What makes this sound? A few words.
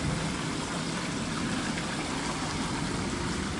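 stream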